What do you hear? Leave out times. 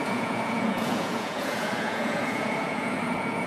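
Electric drive motor and gearbox of a 12-volt John Deere Gator HPX children's ride-on toy, whining as it drives.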